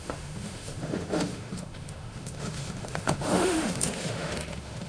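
Zipper of a soft-sided suitcase being pulled open, in short scraping runs with small clicks and rustling, about a second in and again from about three to four seconds in.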